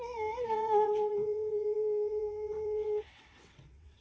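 A single singing voice, played from a cassette on a portable boombox, bends through the end of a line into one long held note that cuts off abruptly about three seconds in. Only a faint hiss remains after it.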